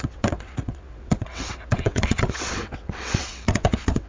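Computer keyboard typing, faint: irregular runs of quick keystrokes as a web address is typed into a browser's address bar.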